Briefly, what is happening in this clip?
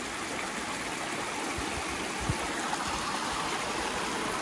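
Small spring-fed waterfall: clear water rushing and splashing steadily over mossy rocks.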